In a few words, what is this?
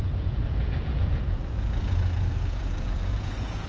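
car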